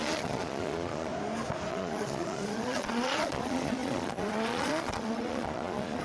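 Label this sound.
drift car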